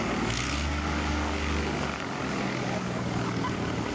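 Pitts Special S-2B biplane's six-cylinder Lycoming engine and propeller running as the plane taxis on grass. The sound swells deeper and louder about half a second in and settles back after about two seconds.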